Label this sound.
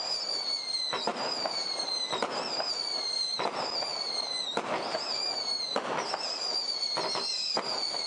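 fireworks cake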